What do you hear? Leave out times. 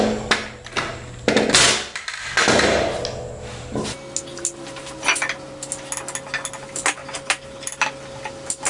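Pneumatic framing nailer firing nails into 2x4 boards.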